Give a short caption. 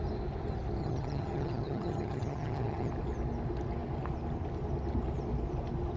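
Boat engine running steadily on the river, a low rumble with a few steady hum tones. Short, high chirps are scattered through it.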